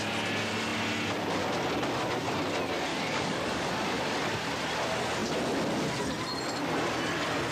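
Loud, steady vehicle noise, a continuous rumble with a low hum and no distinct crash or explosion impact.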